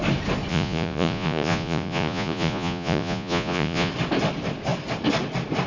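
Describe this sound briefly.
Train running with a rapid, steady clickety-clack of wheels over rail joints.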